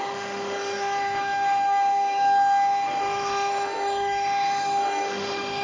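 CNC router spindle running at speed with a steady high whine and overtones, its bit routing grooves into a fibreboard panel with a rough cutting noise underneath.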